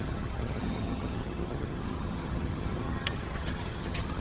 THSR Hsinchu Station, Zhubei City - Walking at the station
Walking at the station